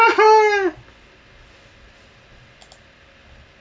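A man's short high-pitched vocal exclamation, made with his hand over his mouth: a brief note, then a longer one that rises and falls, over about a second. A couple of faint clicks follow a little later.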